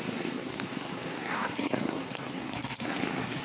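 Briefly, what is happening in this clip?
A kitten purring steadily and softly.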